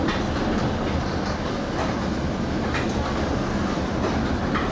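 Vintage electric streetcar running along its rails, heard from inside the car: a steady rumble with a few sharp clicks from the wheels on the track.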